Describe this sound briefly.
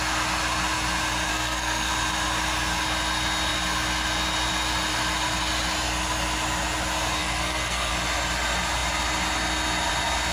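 Heat gun running on its high setting: a steady blowing whir with a low motor hum.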